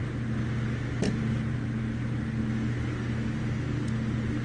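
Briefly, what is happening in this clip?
Steady low hum of a machine running in the room.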